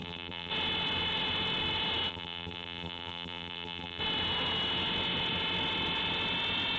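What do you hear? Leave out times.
Micro RC helicopter's small electric motors and rotors whining steadily, very close, as heard from the keychain camera it carries.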